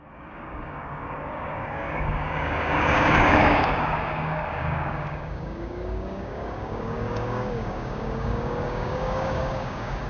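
Restomodded 1948 Cadillac coupe with a Cadillac ATS-V twin-turbo V6 accelerating past, loudest about three and a half seconds in. The engine then pulls hard with its pitch climbing, dips briefly at an upshift, and climbs again.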